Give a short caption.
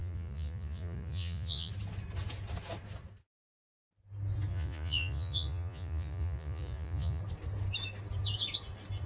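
Small birds chirping repeatedly over a steady low hum.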